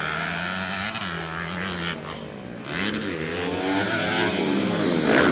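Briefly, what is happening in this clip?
Motocross bike engines revving up and down as the riders race round the dirt track.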